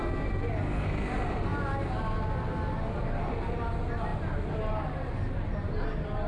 From the train station platform through the underground, Towards the station exit, Taxi drivers are recruiting people aboard, Sony PCM D50 + Soundman OKM II